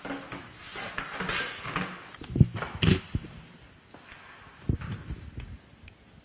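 Handling sounds at a kebab skewering machine's meat hopper as minced meat is loaded: some rustling, then two sharp knocks close together about two and a half seconds in, and a softer thump a couple of seconds later.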